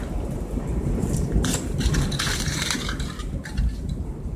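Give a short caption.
Foil wrapper of a chocolate surprise egg crinkling as it is peeled off and crumpled.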